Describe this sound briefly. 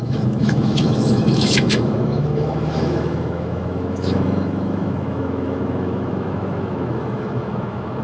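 The 2020 Ford Mustang EcoBoost's turbocharged four-cylinder engine and road noise, heard from inside the cabin while driving.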